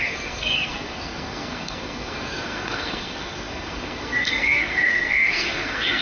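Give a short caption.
Woodland birdsong.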